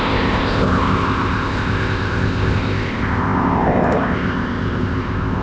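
Heavy highway traffic, trucks and cars passing at speed, as a continuous loud noise; one vehicle passes close about three and a half seconds in.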